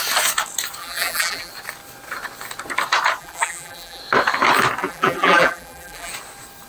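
Glossy magazine pages rustling as they are turned and handled on a table, in several separate bursts, the loudest a little past the middle.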